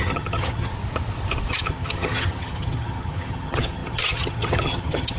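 Metal hand tools clinking and clicking as a tight T50 Torx bolt on an engine bracket is worked loose. The clicks are scattered, with a sharper cluster about three and a half seconds in and more near the end.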